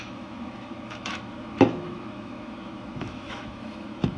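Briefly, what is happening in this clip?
About six sharp clicks and taps at irregular intervals over a steady low hum of room noise.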